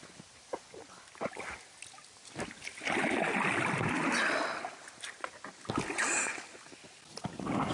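Double-bladed plastic paddle pulling through river water beside an inflatable raft: two longer swishing strokes, about three seconds in and near the end, between scattered light knocks.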